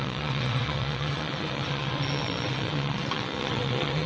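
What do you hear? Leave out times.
Four-axis CNC brush-making machine with two drilling spindles and a tufting head running.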